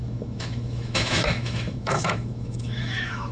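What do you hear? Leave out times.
A few sharp knocks and taps of firm cheese pieces and hands on a paper-covered wooden cutting board.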